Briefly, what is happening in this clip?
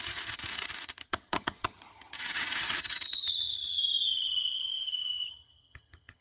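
Fireworks going off.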